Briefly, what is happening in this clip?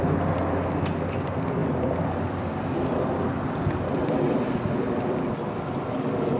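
A small kids' vehicle motor running steadily at low speed, a low even hum that rises and falls a little as the ride goes on.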